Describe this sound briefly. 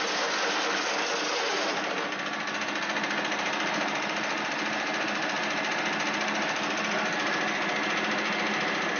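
A 1K62 lathe running steadily, a constant mechanical hum with a few steady tones under a high hiss.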